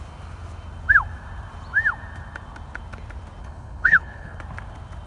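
A person whistling three short recall whistles, each rising briefly then dropping away, about a second or two apart: a falconer whistling a golden eagle back to the glove.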